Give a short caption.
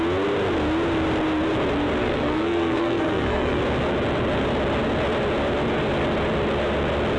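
A small vehicle's engine running loud and steady, heard from on board while riding a snowy trail.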